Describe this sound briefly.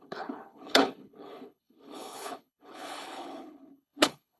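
Small magnetic balls clicking and snapping together one by one in an irregular run of sharp clicks.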